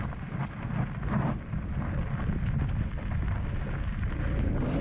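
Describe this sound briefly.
Wind buffeting the camera microphone on a mountain bike riding fast down a dirt singletrack, with the tyres and frame giving short clicks and rattles.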